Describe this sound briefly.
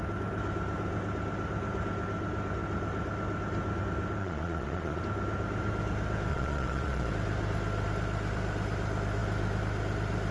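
Caterpillar 3406B inline-six diesel idling cold, just after a cold start when it hasn't been run in a while, with a steady high whine over the idle.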